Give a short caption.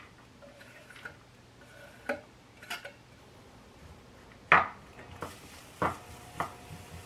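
Wooden spatula knocking and scraping against a ceramic-lined frying pan while diced vegetables are stirred.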